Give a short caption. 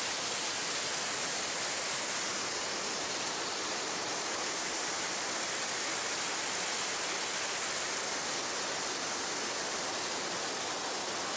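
Mountain river rushing over rocks and spilling into a deep pothole pool in a rocky gorge: a loud, steady rush of whitewater.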